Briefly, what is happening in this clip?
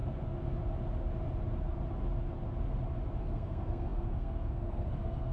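Road and engine noise inside a car's cabin while it drives at steady speed: a continuous low rumble with a faint steady hum over it.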